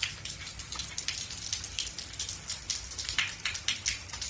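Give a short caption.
Light rain falling.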